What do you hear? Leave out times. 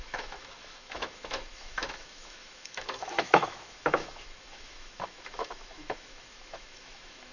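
A man's boots knocking and tapping on ladder rungs as he climbs up and steps onto a pallet set on tractor forks. The knocks come irregularly.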